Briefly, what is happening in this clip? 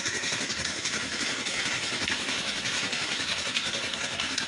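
Engine driving a large band-saw sawmill through a shaft and pulleys, running steadily with an even, rapid beat while the band saw cuts wooden planks.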